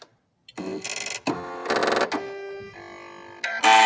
Sound effects > Objects / House appliances
Computer Starting
The sound of a "smart" sewing machine starting, probably some sort of motor calibration thing. Sounds like a mid 1980s computer of some kind, or just a contraption-ish doohickey in general. Slight reverb and noise reduction added inside of audacity to make sound more roomy. Recorded on a Motorola (Lenovo) G Power 2024 5G
computer, disc, disk, drive, floppy, harddrive, hdd, industrial, machine, mechanical, motor, sewing, startup